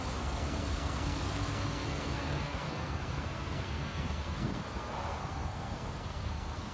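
Road traffic: vehicles passing on the street in a steady low rumble, with a brief thump near the end.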